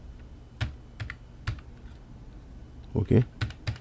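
A few separate keystrokes on a computer keyboard, single key presses a fraction of a second apart in the first two seconds, as an IP address is typed.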